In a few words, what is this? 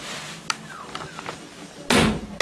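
banging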